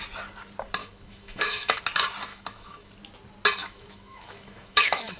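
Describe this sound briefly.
Metal slotted spoon stirring pieces of goat intestine and vegetables in an aluminium pot, with irregular scrapes and clanks of metal on metal.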